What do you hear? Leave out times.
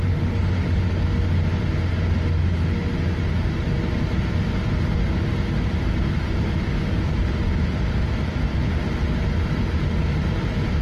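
Cabin noise of a Boeing 787-8 taxiing, heard from a window seat: its Rolls-Royce Trent 1000 engines at low taxi power, with a steady low rumble and a faint steady hum. A few light bumps come from the wheels on the taxiway.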